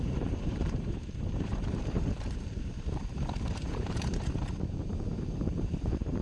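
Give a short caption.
Wind buffeting the microphone of a camera carried on a mountain bike riding a dirt forest singletrack: a steady low rumble of wind and tyres on the rough trail, with scattered rattles and knocks from the bike over the bumps.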